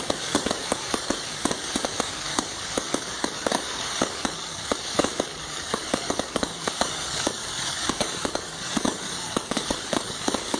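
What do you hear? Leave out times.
Aerial fireworks bursting overhead.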